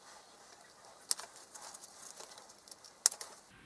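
Two sharp snips of wire cutters cutting through the battery's two lead wires, about two seconds apart, with faint handling noise between.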